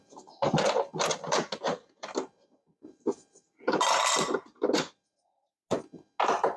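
Hand tools and bolts clattering and clinking in irregular bursts as the saddlebag bolts are undone with an Allen key, with a longer rustling scrape about four seconds in. Near the end, metal tools clink in a tool tray.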